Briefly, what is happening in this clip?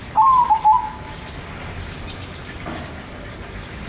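Crossbred zebra dove (perkutut) cooing.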